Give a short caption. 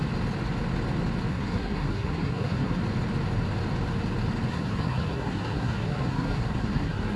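CFR Siemens Desiro diesel multiple unit's engine idling steadily at a halt.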